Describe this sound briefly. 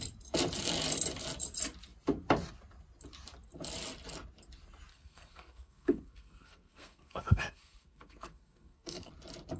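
Roller blind being closed.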